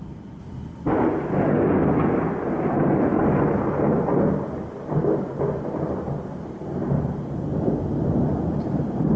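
Thunder: a clap starts suddenly about a second in, then rolls on as a long rumble that swells and fades several times.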